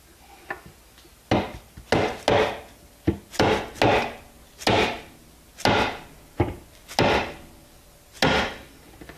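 Rubber mallet tapping a glued turned wooden wheel onto its axle on a wooden shelf: about a dozen sharp knocks at uneven intervals, each with a short ring-out through the wood.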